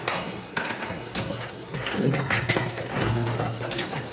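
A door's knob and lock being worked by hand: a run of irregular metallic clicks and rattles, over a steady low hum.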